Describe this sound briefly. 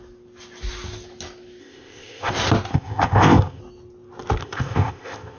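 Plastic shrink-wrap being torn and crinkled off a cardboard trading-card box.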